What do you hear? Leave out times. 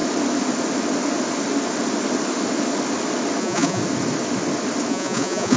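Steady hiss over the low drone of the game-drive vehicle's engine running.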